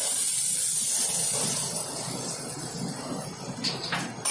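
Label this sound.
sizzling pan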